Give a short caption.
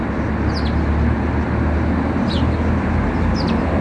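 A steady rumble of traffic or an engine.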